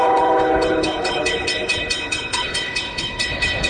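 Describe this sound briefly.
Diesel freight locomotive air horns sounding five blasts.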